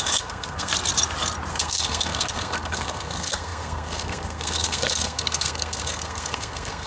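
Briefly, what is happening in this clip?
Small metal fittings (screws and bracket hardware) clinking and jingling as they are handled and sorted, with scattered light clicks and knocks, over a steady low hum.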